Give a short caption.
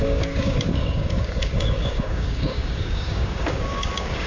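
Bicycle riding along a paved path: a heavy, buffeting low rumble of wind and rolling noise on the microphone, with frequent sharp clicks and rattles from the bike.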